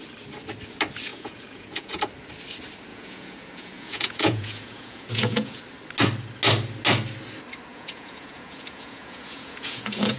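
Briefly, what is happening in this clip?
Hand socket ratchet clicking in quick, even runs while the nut on a track rod end ball-joint stud is tightened. A few separate metal clinks come first, as the parts are fitted.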